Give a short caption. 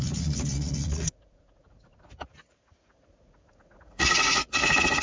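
Hand sanding of a Record No. 7 plane's cast-iron body with fine 1,000-grit abrasive paper: scratchy back-and-forth rubbing strokes.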